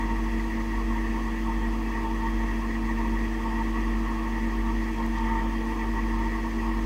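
Steady background hum with several fixed tones over a low drone and faint hiss, unchanging throughout; no sound from the insect itself.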